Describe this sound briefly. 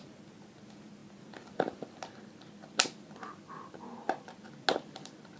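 Hands working the plastic packaging off a hockey puck: sparse, sharp plastic clicks and crackles at irregular intervals.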